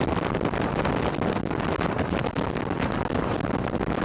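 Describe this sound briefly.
Wind buffeting the microphone of a rigid inflatable boat under way, over the steady running of its engine and the rush of water past the hull, with many short, irregular gusts.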